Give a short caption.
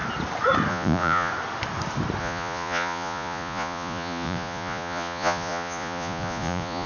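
Horse's hooves stepping on soft dirt as it pivots around its hindquarters: a few faint, scattered hoof thuds and clicks.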